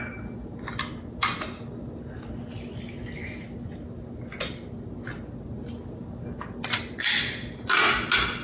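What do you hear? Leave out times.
Handheld plastic lemon squeezer being worked over a stainless steel bowl: scattered light clicks and knocks.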